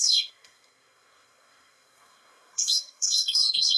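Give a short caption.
European goldfinch singing.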